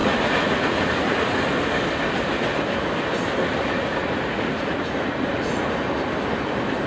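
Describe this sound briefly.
Freight cars of a long mixed freight train rolling past: a steady rumble of steel wheels on rail.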